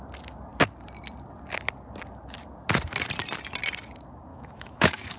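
Ice-crusted snow breaking under a boot, sounding like glass: three sharp cracks about two seconds apart, the last two each followed by a scatter of tinkling, crackling fragments.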